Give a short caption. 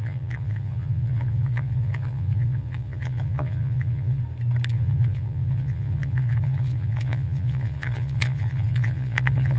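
Ferry engines running with a steady low drone, with scattered small ticks over it.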